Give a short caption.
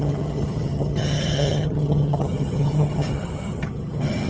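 Breathing through a Dräger self-contained breathing apparatus.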